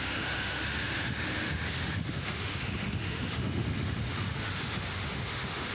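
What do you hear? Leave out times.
Motorcycle engine running steadily while riding a winding hill road, with heavy wind rumble on the microphone.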